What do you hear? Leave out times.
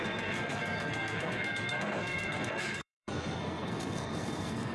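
CSX freight train with diesel locomotives rolling through a grade crossing, wheels clacking over the rails, while the crossing bell rings in quick regular strikes.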